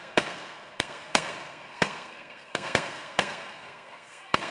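Aerial fireworks shells bursting overhead: about eight sharp bangs at uneven intervals, each trailing off in a rolling echo.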